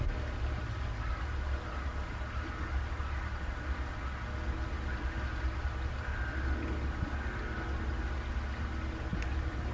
Ganzenveld, aeroplane, boat, resonances inside observation post.
Zoom H1.
Bronckhorst, Gelderland, Nederland, January 2021